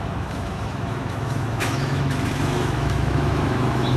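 A low, steady motor hum that grows louder from about a second in, with one sharp click near the middle.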